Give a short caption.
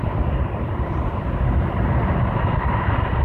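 Distant diesel freight locomotives working with a steady low rumble.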